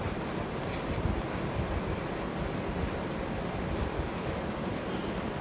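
Graphite pencil scratching faintly on drawing paper in short, irregular strokes.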